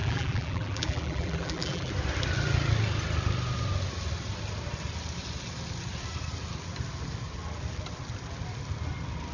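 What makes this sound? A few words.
traffic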